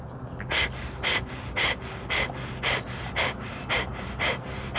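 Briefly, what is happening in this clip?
Kapalbhati fire breath through one nostril.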